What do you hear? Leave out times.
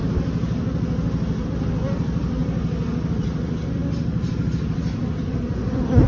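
Honeybees buzzing in a steady low drone.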